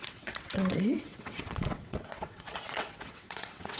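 Plastic page sleeves of a scrapbook crinkling and crackling as pages are handled and turned, a run of small irregular clicks and rustles. About a second in, a short pitched voice sound that dips and rises is the loudest thing.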